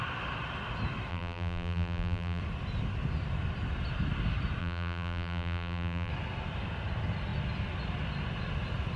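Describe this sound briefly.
Steady low rumble of airliner jet engines on the runway mixed with road vehicles passing close by.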